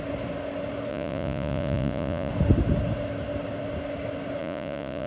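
A steady mechanical drone with a constant hum, running evenly throughout, with a brief low thump about two and a half seconds in.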